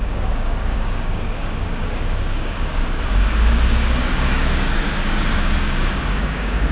berlin: friedelstraße - the city, the country & me: night traffic
same procedure as every day
the city, the country & me: june 15, 2012